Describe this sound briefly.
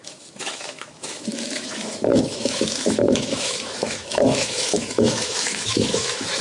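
Traditional stone grinder, a heavy cylindrical stone pestle worked in a stone basin, crushing whole bird's eye chillies with salt, jaggery and tamarind.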